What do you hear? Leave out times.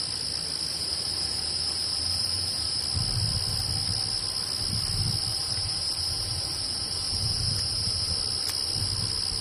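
Steady chorus of singing insects, a continuous high-pitched trill.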